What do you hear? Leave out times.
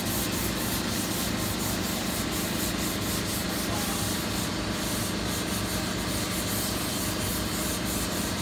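Hand sanding of a painted cabinet door with a sanding pad: repeated rubbing strokes of abrasive over the painted wood.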